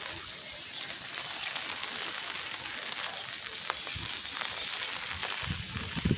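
Light drizzle falling: a steady hiss with scattered small drip ticks. Near the end a louder low rumble comes in.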